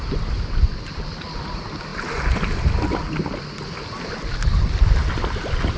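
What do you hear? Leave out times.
Wind buffeting the microphone in uneven gusts, over the soft wash of small waves lapping against a stone quay.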